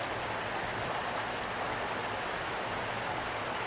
This is one of the coldest places of Foia, a place called Barranco do Preto. Here, we can hear a small brook reverberating in the valley.
This is one of the first field recordings of my girlfriend.
She used the ZOOM H6 as a recorder and the MS mic of it. She also used the shotgun mic - The T.Bone EM9900.
My girlfriend used the shotgun for details and the ZOOM H6 mic for the ambient.
This sound is the composition of the two recorded tracks.
Hope you like it.
26 December 2014, ~18:00